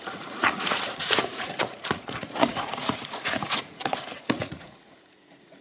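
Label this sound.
plastic wrapping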